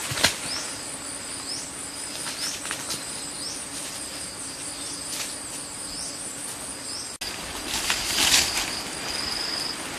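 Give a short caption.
Insects trilling steadily at a high pitch.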